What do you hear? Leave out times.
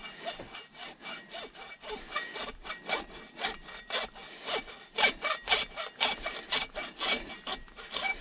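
Hand saw cutting one-inch PVC conduit.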